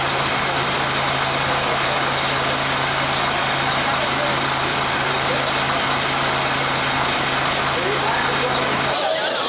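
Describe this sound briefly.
Fire truck engine running with a steady low hum, with faint voices in the background.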